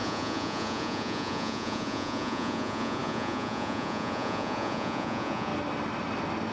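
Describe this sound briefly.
Caterpillar 637 twin-engine scrapers' diesel engines running steadily while working, with a high thin whine held over the engine sound.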